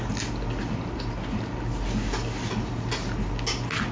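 Metal spoon scraping and tapping on a plastic plate while scooping food: a few faint clicks, the sharpest just before the end, over a low steady hum.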